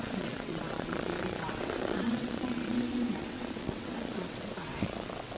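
A tabby kitten purring faintly and steadily while being stroked.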